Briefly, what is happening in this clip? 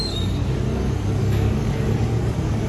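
Steady low rumble of background noise.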